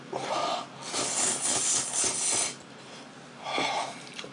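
Ramyun noodles slurped into the mouth in one long slurp of about a second and a half, with shorter noisy breaths before and after it.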